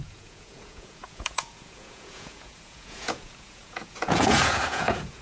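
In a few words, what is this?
washing machine door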